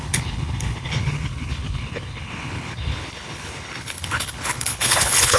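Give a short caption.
A dog panting faintly as it runs up close.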